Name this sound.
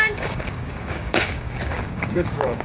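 softball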